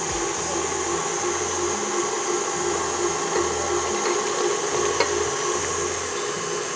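KitchenAid Artisan stand mixer running steadily with a motor whine, its beater creaming butter and brown sugar as the eggs go in.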